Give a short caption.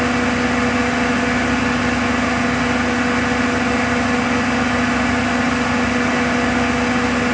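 Bosch WAQ28470GB washing machine spinning its empty drum at its top speed of 1400 rpm: a steady motor hum with a clear steady tone.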